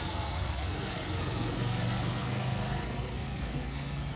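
A low, steady engine rumble that rises slightly in pitch about one and a half seconds in.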